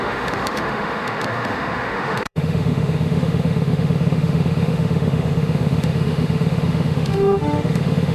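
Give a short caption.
First-generation diesel multiple unit's underfloor diesel engines idling, a steady, even throb.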